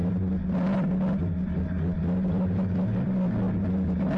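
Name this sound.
car engine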